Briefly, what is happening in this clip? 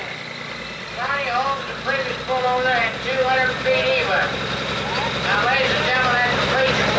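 International diesel pulling tractor idling at the line.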